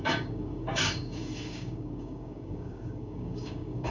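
Kitchen handling sounds at the stove: a couple of light knocks, then one sharp clack about a second in as things on the stovetop are picked up and put down.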